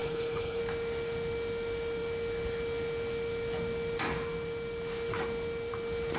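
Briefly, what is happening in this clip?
A steady high-pitched electrical hum runs throughout, with scattered light clicks and scratches.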